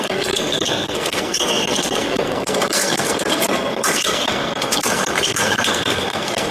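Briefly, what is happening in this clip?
Fencers' shoes squeaking and tapping on the piste during footwork.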